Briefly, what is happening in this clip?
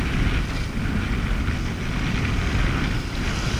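Wind buffeting the microphone over small waves breaking and washing up a sandy beach.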